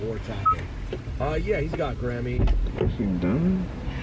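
A faint, indistinct voice in a car cabin, with two sharp knocks less than half a second apart in the second half.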